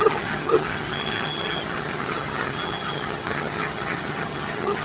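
A flock of domestic ducks quacking: a few loud quacks in the first second and one more near the end, over a steady hiss.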